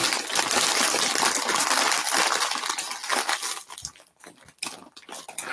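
Plastic potato-chip bag crinkling steadily as a hand rummages in it for about four seconds, then only a few scattered small clicks and crunches.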